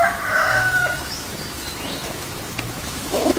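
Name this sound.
rooster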